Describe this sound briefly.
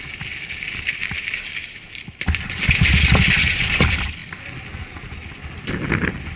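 Mountain bike ridden over cobbled steps and a dirt trail: the bike rattling with many sharp knocks from bumps over a steady rough tyre and rushing noise.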